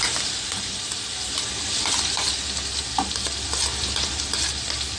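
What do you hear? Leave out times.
Ginger-garlic paste and golden fried onions sizzling in hot oil in a large metal pot, with a steel spoon clicking and scraping against the pot as it is stirred.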